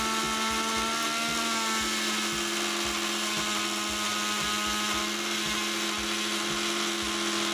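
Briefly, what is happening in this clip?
Electric mixer-grinder motor grinding chillies, coriander, ginger and garlic with a little water into a wet chutney paste.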